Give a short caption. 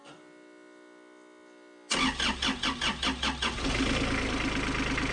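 Isuzu 3LD1 three-cylinder diesel engine started after an oil change.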